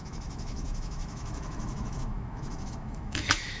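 A drawing tool's tip rubbing on drawing paper: a steady, soft scratching as chalk is worked in.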